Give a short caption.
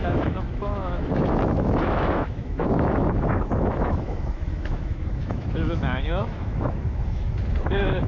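Mountain bike descending a dirt trail, heard on a helmet-mounted GoPro: wind rushing over the microphone mixed with the rattle of tyres and bike over dirt.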